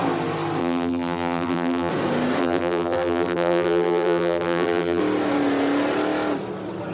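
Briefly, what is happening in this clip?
Drag racing car launching and accelerating hard down a drag strip at full throttle, the engine's pitch climbing and falling back at each gear change.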